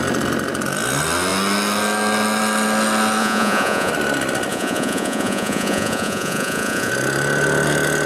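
Petrol backpack leaf blower engine running, its throttle opened about a second in, held high for a couple of seconds, eased back, then opened again near the end.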